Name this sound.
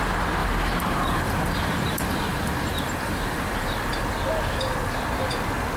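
outdoor ambience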